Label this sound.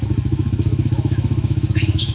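engine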